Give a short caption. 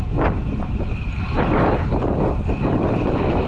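Wind rushing over a bike-mounted action camera's microphone as a road bike rides at about 30 km/h, with its tyres rumbling on asphalt. A steady low buffeting noise is broken by a few short stretches of higher hiss.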